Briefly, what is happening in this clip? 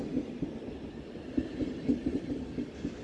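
Railjet push-pull train arriving and passing alongside the platform, cab car first.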